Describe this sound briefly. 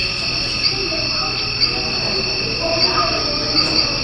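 Crickets chirping steadily: a continuous high-pitched trill with regular short chirps, over a low, indistinct background murmur.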